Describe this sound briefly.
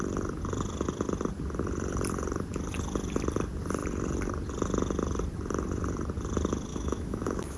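A cat purring close to the microphone.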